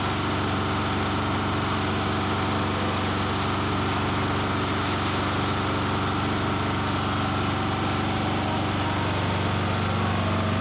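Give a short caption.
Multi-blade chopper-shredder driven by an 18 HP electric motor, running steadily with a deep, even hum and a dense whir from its blades as leafy green plants are fed through and shredded.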